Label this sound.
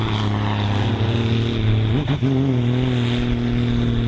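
tractor engine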